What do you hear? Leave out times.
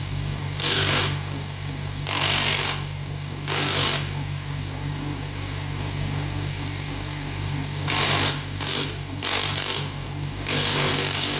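Bench grinder running with a steady hum while a small stone is held against its spinning 5000-grit sanding pad, giving repeated bursts of sanding hiss as the stone is pressed on and lifted off.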